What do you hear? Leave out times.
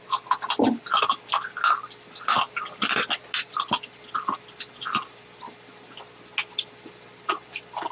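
Close-miked eating: irregular chewing and wet mouth clicks from people eating seafood stew, with small clinks of a ladle and chopsticks against the dishes.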